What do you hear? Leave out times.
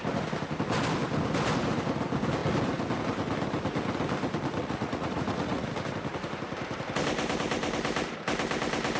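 Automatic gunfire: machine guns and an AK-47 assault rifle firing long full-auto bursts, the shots coming so fast they run together.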